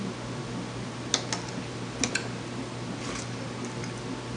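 A few faint clicks and taps from a plastic water bottle being handled and set down on a table, over a steady low hum.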